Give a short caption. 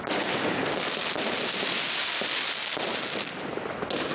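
Consumer aerial fireworks going off in rapid succession.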